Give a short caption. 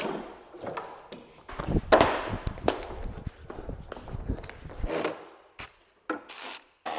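Hand-tool work on a car's front end: irregular scraping and rubbing of tools against parts, with several sharp knocks.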